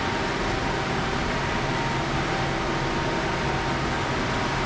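Steady machinery noise from a running Kiwa V21i-R CNC vertical machining center and its auxiliary units, such as the spindle chiller and hydraulic pump: an even, fan-like rush with a faint steady whine.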